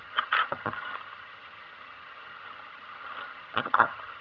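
Hi-Point 995TS 9mm carbine being handled on a shooting rest: two short bursts of clicks and knocks, one about half a second in and one near the end.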